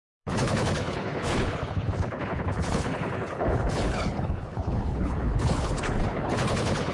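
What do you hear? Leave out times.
Rapid gunfire in long, nearly continuous strings of shots, as from automatic rifles in a firefight.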